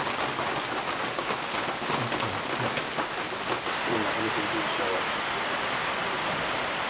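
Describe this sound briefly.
Steady rain falling in rainforest.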